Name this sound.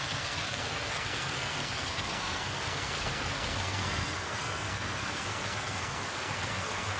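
water jet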